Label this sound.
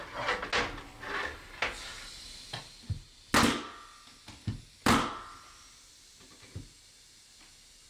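nail gun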